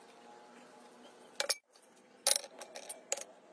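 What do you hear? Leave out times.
Metal fan motor parts and hand tools clinking, tapping and scraping as the motor is handled and taken apart on a workbench: scattered sharp clicks and knocks, with a few abrupt breaks in the sound.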